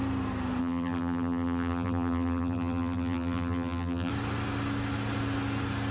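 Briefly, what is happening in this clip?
Aircraft tug's engine running steadily under load while it tows an Airbus A321neo by a towbar.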